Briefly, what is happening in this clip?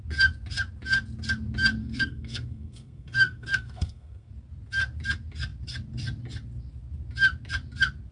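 Sugarcane rind being scraped off with a homemade scraper cut from a hacksaw blade.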